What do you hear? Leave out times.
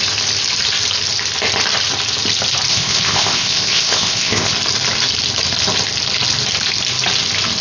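Sun-dried red tilapia deep-frying in a wok of hot oil: a dense, steady crackling sizzle full of small pops, with a few sharper clicks.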